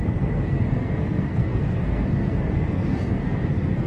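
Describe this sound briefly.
Steady cabin noise of a jet airliner descending to land: a low rumble of turbofan engines and airflow, with a thin steady high whine above it.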